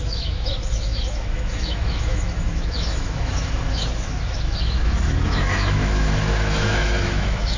Georgioupoli, Crete, soundscape with pigeons
standing at the kids zone...
Georgioupoli, Greece, 3 May, 16:10